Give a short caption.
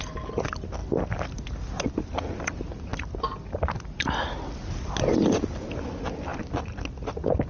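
Close-miked eating: chewing and slurping spicy rabokki noodles and broth from a spoon, with many small mouth clicks and a few louder slurps spread through.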